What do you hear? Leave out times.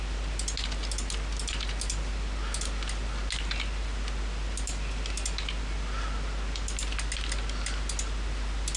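Computer keyboard keys and mouse buttons clicking at an irregular pace, faint, as a 3D model is edited in Blender: shortcut keys and right, middle and shift-clicks.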